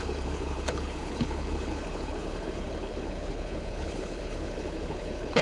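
A car's engine idling steadily. There are light clicks about half a second in, and a sharper click near the end, as the fuel filler flap is opened and pushed shut.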